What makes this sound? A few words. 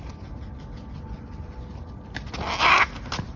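crow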